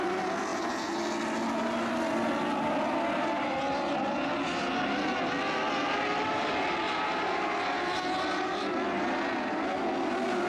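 A pack of dwarf race cars' motorcycle engines running together, several engine notes overlapping and wavering up and down as the cars accelerate and lift.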